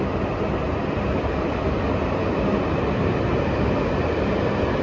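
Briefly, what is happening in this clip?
E5 series Shinkansen approaching the platform of an underground station: a steady rumble that slowly grows louder.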